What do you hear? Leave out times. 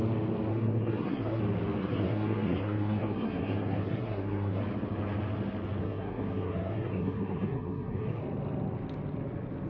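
Formation of three Lockheed P-38 Lightnings and two Republic P-47 Thunderbolts flying past, their Allison V-12 and Pratt & Whitney R-2800 radial piston engines blending into one loud, steady drone of many overlapping tones.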